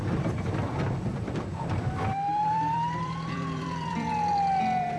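A loud noisy rumble with many sharp knocks. About two seconds in it gives way to a police-car siren wailing: one rise, then a long slow fall, over a steady low held note.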